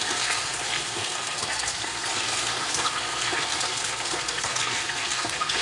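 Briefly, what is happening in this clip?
Raw, unbreaded chicken wings deep-frying in a pot of hot oil: a steady, dense bubbling sizzle that swells a few times as more wings are lowered in with tongs.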